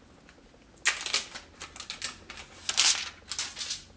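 Clear plastic protective film crackling as it is peeled off the back of a smartphone, in a run of loud crinkly bursts starting about a second in and loudest near the end.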